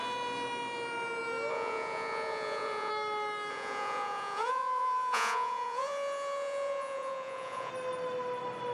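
Several fire truck sirens sounding together, each pitch jumping up quickly and then sliding slowly down, over and over. Two short bursts of hiss, near the start and about five and a half seconds in.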